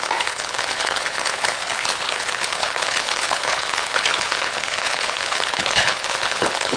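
Steady crackling sizzle of rice and chicken broth cooking down in an electric wok at medium heat, with a few soft knocks of a wooden spatula spreading sausage slices over it near the end.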